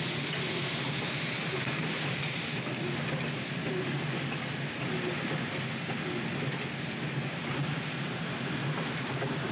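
Palm oil mill conveyor running: a steady low machine hum under a constant noisy rush, with a dense scatter of small clicks from palm nuts and fruitlets tumbling off the rotating shaft.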